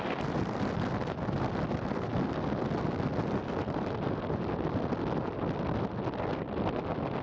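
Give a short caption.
Strong wind blowing across the microphone in a steady, dense rush, mixed with the jet engine noise of an Airbus A320 airliner on the runway.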